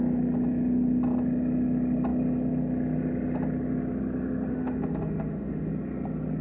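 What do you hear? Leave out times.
Boat engine idling with a steady hum.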